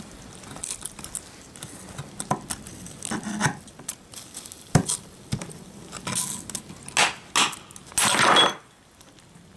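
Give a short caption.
Metal pliers clinking and scraping against ceramic tiles and charred, melted plastic, with tile pieces knocking together as the debris is picked apart.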